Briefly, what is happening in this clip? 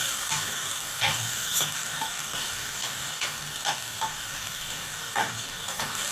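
Diced chicken with ginger and green chilli sizzling in a stainless steel frying pan, stirred and scraped with a metal spoon that clicks against the pan again and again.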